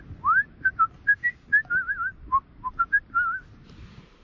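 A person whistling a short tune: a rising note, then a string of short notes at different pitches with two warbling trills, stopping about a second before the end.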